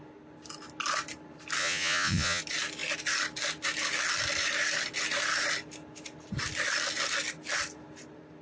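ARCO 2-in-1 coffee grinder, used as a hand grinder, crunching coffee beans as its crank is turned. The grinding starts about half a second in, breaks off briefly, resumes, and stops a couple of seconds before the end, with a few dull knocks of the handle around it.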